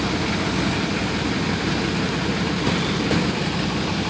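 Pickup truck engines idling steadily, a low even rumble, as two trucks sit strapped together before a tug-of-war pull.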